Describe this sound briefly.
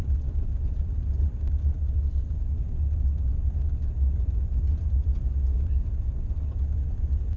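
Steady low rumble of a vehicle driving slowly on a gravel road, heard from inside the cabin: tyre and road noise with the engine underneath, and a few faint ticks.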